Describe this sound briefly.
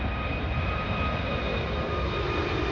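Airbus A380's four turbofan engines at take-off thrust as the airliner climbs out and passes overhead: a loud jet rumble with steady whining tones.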